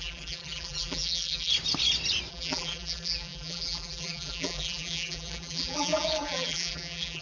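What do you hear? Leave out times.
Birds chirping and calling throughout, over a steady low rumble.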